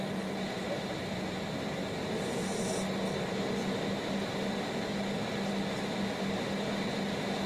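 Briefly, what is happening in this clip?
Steady cabin noise inside an Embraer 190 airliner moving slowly on the ground: its turbofan engines run at low power under the rush of the air conditioning.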